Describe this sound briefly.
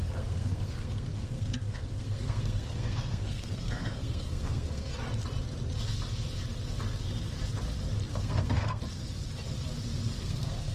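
Shami kababs frying in oil on a large flat iron griddle (tawa), sizzling steadily, while a metal spatula scrapes and taps on the griddle as the kababs are pressed and turned.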